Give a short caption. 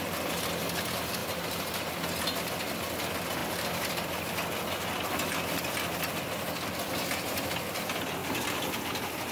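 Mahindra 575 DI SP Plus tractor's four-cylinder diesel engine running steadily under load. It is driving a front-mounted Shakti Kisan reaper binder, whose cutting and binding mechanism runs along with the engine as it cuts standing wheat.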